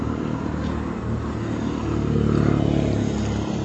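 Road traffic passing close by: a motor vehicle's engine and tyre noise that builds toward the middle and then fades.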